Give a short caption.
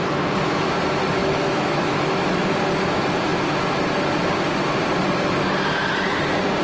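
HDPE pipe extrusion line running: a loud, steady machinery noise with a few constant hum tones.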